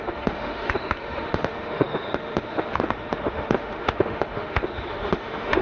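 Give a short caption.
Aerial fireworks shells bursting in rapid succession.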